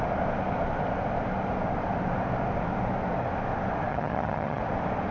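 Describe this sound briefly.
Steady distant roar of the A1 Pacific steam locomotive 60163 Tornado standing at a station with steam rising from it, heard from far off, with faint low steady hums beneath.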